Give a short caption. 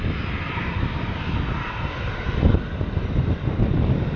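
QantasLink Bombardier Dash 8-300 twin turboprop at takeoff power, its engines and propellers running loud and continuous through the takeoff roll and lift-off.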